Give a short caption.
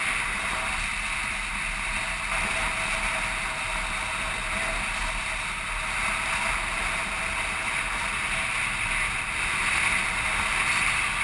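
Motorcycle engine running on the move, mostly covered by rushing wind noise on the microphone.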